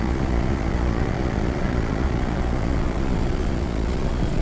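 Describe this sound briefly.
SMRT C151 train rolling in along the platform.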